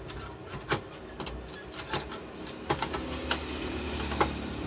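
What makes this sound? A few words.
hand tools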